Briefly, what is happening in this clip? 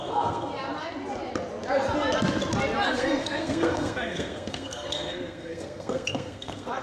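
Indoor korfball play in a sports hall: thuds of the ball and players' footfalls on the court, with indistinct shouting voices, all echoing in the hall.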